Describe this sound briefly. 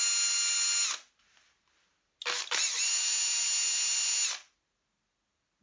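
Panasonic cordless drill driver's motor run in a few short trigger blips.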